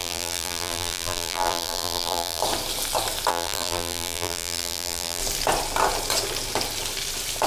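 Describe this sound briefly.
Shallots, garlic and whole spices sizzling in hot oil in a metal kadai, stirred with a metal spatula that scrapes and clinks against the pan at irregular intervals.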